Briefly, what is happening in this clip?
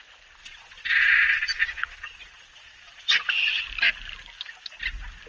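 Amazon river dolphins (botos) calling: short buzzing bursts of pulsed sound and scattered clicks.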